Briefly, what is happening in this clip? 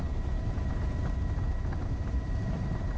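Helicopter in flight with its doors off, heard from the open cabin: steady loud rotor and engine noise.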